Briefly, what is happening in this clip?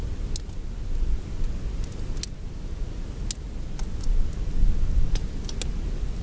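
Mountain wind blowing in gusts, a deep rumble that rises and falls, with scattered light raindrops ticking at irregular moments.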